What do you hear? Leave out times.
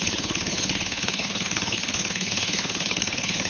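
Small petrol engine of a wooden boat running steadily under way, a fast, even pulsing hum.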